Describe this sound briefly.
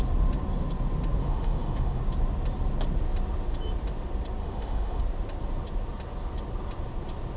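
Low, steady rumble of a car's engine and surrounding traffic heard from inside the cabin as the car stands in slow traffic.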